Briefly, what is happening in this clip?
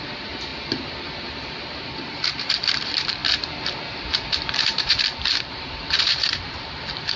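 3x3 speedcube being turned very fast in a speedsolve.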